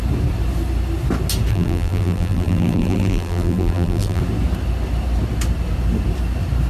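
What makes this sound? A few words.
train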